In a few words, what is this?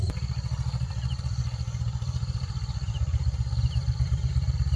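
tractor engine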